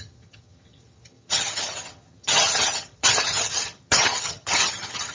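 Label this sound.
aluminium foil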